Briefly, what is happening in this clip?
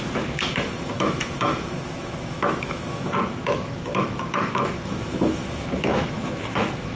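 A screwdriver backs screws out of a plastic fuel pump assembly.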